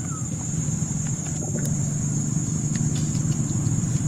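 A steady, high-pitched insect chorus drones without a break, over a low steady hum, with a few faint scattered ticks.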